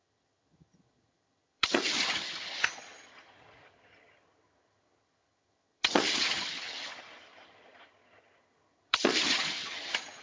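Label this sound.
rifle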